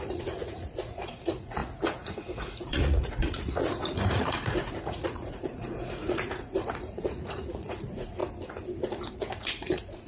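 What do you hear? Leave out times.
A person chewing and biting into fast food (fried chicken and a burger), with irregular crunches and mouth noises. A few sharper knocks break in.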